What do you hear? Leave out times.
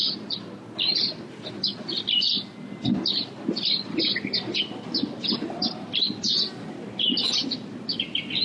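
A busy morning chorus of many small birds, short high chirps in quick runs one after another.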